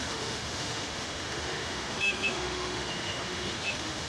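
Steady hiss of wind on the microphone of a kite-borne camera, with a couple of short high chirps about two seconds in.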